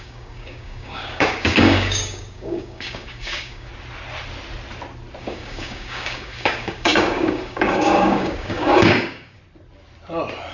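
Car seat being lifted out of the car: clunks and knocks as the seat and its rails bump against the body and door opening, then scuffing and rustling as it is maneuvered out. A sharp knock about nine seconds in is the loudest sound.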